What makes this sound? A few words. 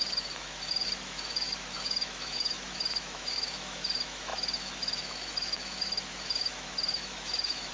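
cricket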